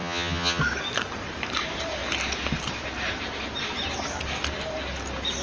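Small clicks and taps of kochuri being torn and eaten by hand from a steel plate, with birds chirping in the background.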